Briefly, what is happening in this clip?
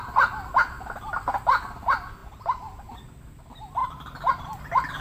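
White-breasted waterhen calls.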